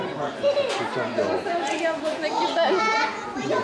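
Indistinct chatter of several people talking at once, with a high-pitched voice calling out about three seconds in.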